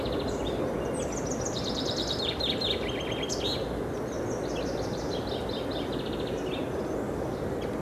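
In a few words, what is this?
ambient rumble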